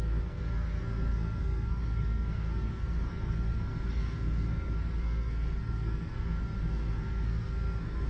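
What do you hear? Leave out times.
Cabin noise of a Boeing 777-200ER taxiing, heard from a seat over the wing: a steady low rumble with constant whining tones from its Rolls-Royce Trent engines at idle.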